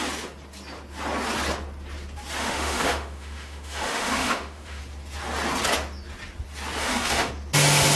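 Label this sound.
rug scraping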